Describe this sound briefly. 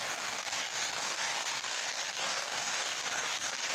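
Steady rain falling: an even hiss of drops that holds at one level.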